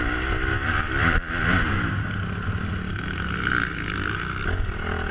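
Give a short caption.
Motocross bike engine heard onboard, revving up and dropping off again and again as it accelerates, shifts and rolls off for corners, over a steady low rumble.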